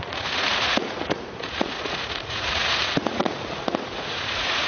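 Fireworks display going off: sharp bangs of bursting shells, a quick cluster of them just past the middle, over a dense crackling hiss that swells and fades.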